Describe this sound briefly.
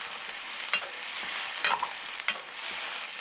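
Pork curry sizzling steadily in a pan while it is stirred, a ladle scraping and clicking against the metal at irregular moments.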